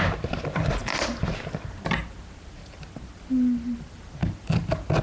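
Packing tape on a cardboard box being slit and torn open: two short scraping, tearing bursts near the start, then scattered sharp clicks and taps against the cardboard, with a quick run of them near the end.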